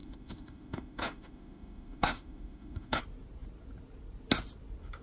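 Fingertips picking and scratching at the painter's tape wrapped around a stack of plastic-sleeved trading cards: a handful of faint, short scratches and clicks.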